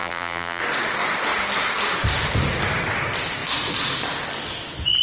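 Bamboo shinai tapping and clacking against each other as two kendo fencers break from a sword-lock, with a low thud of a foot on the hall floor about one and a half seconds in. A short high-pitched tone sounds near the end.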